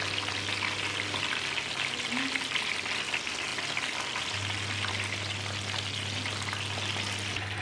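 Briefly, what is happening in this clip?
Breadcrumb-coated chicken wings deep-frying in hot oil: a steady, dense crackling sizzle.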